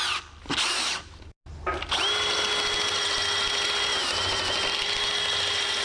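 Cordless drill boring into the old rubber bushing of a leaf-spring eye held in a bench vise. A few short stop-start bursts come first, then after a brief pause a steady run with a high whine that dips for a moment under load partway through.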